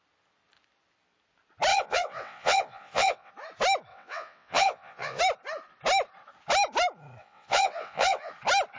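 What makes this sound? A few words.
dog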